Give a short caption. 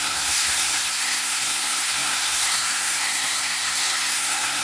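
Oil bubbling quietly in a frying pan.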